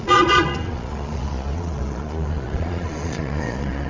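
A brief horn-like toot about half a second in, followed by a low steady rumble.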